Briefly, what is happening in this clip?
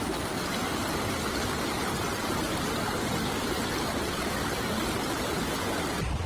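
Shallow rocky mountain creek running over stones and between boulders.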